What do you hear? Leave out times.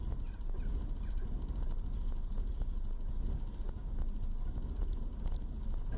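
Vauxhall Corsa C's Z10XE 1.0-litre three-cylinder engine idling steadily, heard from inside the cabin.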